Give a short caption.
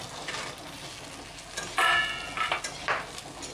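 Cubed raw potatoes sizzling as they fry in hot vegetable oil in a metal kadai, stirred with a steel spatula that scrapes and clatters against the pan.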